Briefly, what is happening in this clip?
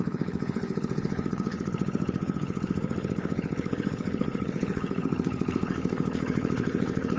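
An engine running steadily with an even beat.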